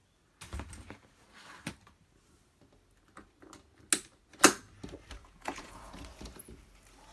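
Clicks and knocks of a sliding glass window's latch being worked by hand, with two sharp clacks about four seconds in, half a second apart.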